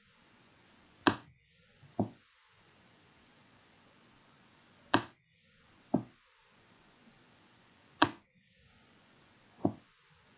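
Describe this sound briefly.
Computer mouse clicking: about a dozen sharp clicks spread out, several in quick pairs like a double-click, over faint steady hiss.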